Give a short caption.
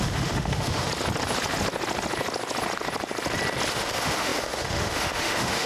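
Helicopter running close by, a loud, steady rushing noise.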